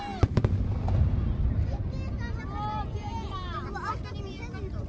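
Aerial firework shell bursting with a sharp bang about half a second in, followed by a low rumble that fades over the next few seconds. Spectators' voices call out just before the bang and again a couple of seconds after it.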